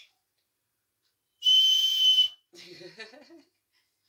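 A small toy whistle blown once, one steady high note with a breathy hiss, lasting just under a second and the loudest thing here.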